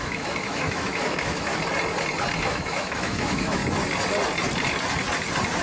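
An engine running steadily, with a hiss over it.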